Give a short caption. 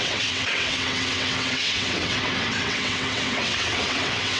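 Small-workshop metalworking for paint-brush ferrules: an electric motor runs with a steady hum and hiss, under irregular clinks and clacks of sheet-metal ferrules being pressed, rolled and handled.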